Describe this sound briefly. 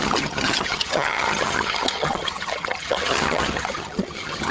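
Water splashing and lapping against an inflatable float tube in short, irregular splashes.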